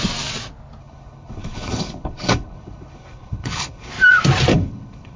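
Handling noises: a short hiss, then a few separate knocks, and a loud scraping rub with a brief squeak just after three and a half seconds in, ending in a click.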